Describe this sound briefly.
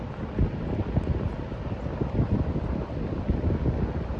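Wind gusting on the microphone over a steady wash of breaking surf.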